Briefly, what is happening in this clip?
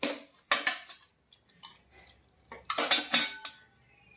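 Steel spoon scraping and clinking against a small stainless steel plate as the last of the food is scooped up.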